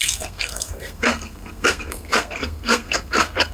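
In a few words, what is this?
chewing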